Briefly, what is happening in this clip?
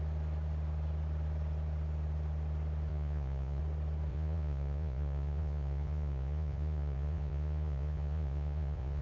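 Motorboat engine running steadily at cruising speed, a constant low drone, with water rushing and splashing along the hull.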